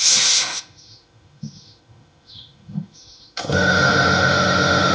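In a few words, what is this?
air compressor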